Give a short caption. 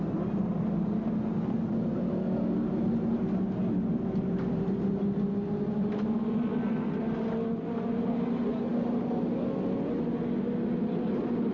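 A pack of racing cars' engines running together in a steady drone, their pitch climbing slowly as the field accelerates away from the rolling start.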